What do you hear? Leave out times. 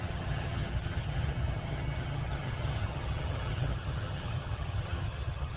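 Airliner engines.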